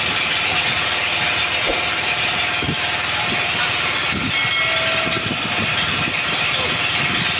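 Fishing boat's engine running steadily under a rushing wash of sea water, with a few dull knocks about one and a half and two and a half seconds in.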